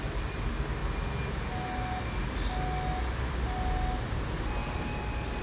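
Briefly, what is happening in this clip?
Workout interval timer beeping.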